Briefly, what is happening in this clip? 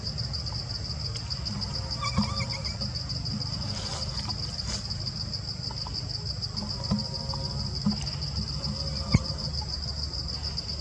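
Forest insects trilling steadily, a high, fast, even pulsing that runs without a break.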